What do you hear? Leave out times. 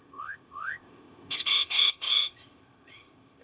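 Rose-ringed (Indian ringneck) parakeet calling: a string of short, loud, sharp squawks.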